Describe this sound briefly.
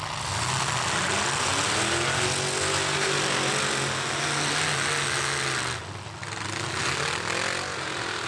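Several pickup-truck engines revving hard and unevenly, their pitch rising and falling over a loud rough wash of noise as the trucks push and ram one another in a demolition derby.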